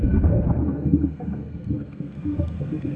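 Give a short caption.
Underwater sound of a scuba diver breathing through a regulator: a short hiss on each inhale.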